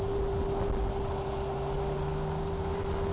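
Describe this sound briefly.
Traffic on a busy city street heard from a moving bicycle, under a heavy low rumble.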